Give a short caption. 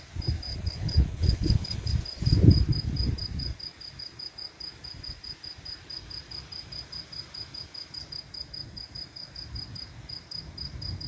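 Crickets chirping steadily in a high, even pulse.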